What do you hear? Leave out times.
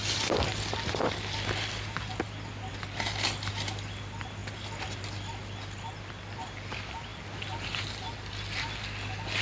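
Footsteps on dry grass and the rustle of leafy brush being pushed aside, in short scattered bursts with quieter stretches between.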